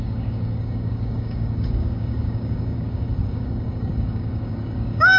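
Indian peafowl (peacock) giving one short, loud, wailing call that rises and then falls in pitch, near the end. Under it runs a steady low rumble.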